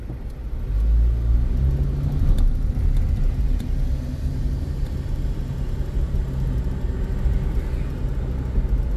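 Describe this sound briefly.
A car driving in city traffic, heard from inside the cabin.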